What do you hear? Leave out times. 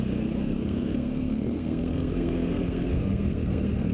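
KTM trail motorcycle engine running under load, its revs rising and falling with the throttle over a rough track.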